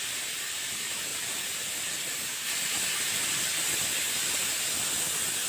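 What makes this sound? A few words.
pressure cooker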